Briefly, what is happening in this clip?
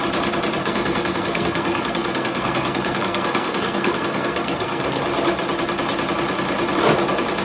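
Computerised embroidery machine stitching steadily: a rapid, even needle rhythm over a steady motor hum. A few sharp clicks come through it.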